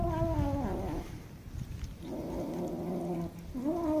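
Stray cats meowing: three calls, the first falling in pitch, a longer, rougher steady one in the middle, and a short one that rises and falls near the end.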